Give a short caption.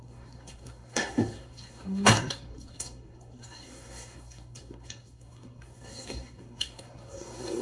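Eating sounds: dhido and curry squished and mixed by hand on metal plates, and soup slurped from small bowls.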